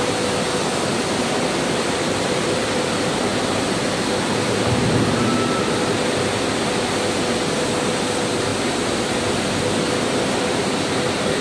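Steady loud rushing noise of stone-slab processing machinery, with a faint steady hum and a high steady whine running through it.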